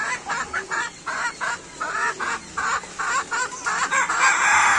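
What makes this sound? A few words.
chicken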